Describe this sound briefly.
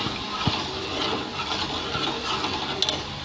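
Steel ladle stirring sugar syrup cooking in a steel pot.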